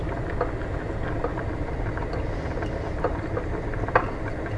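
Fingers mixing olive oil and dried herbs in a ceramic bowl: scattered faint clicks and taps against the bowl, with a few sharper ticks near the end, over a steady low rumble.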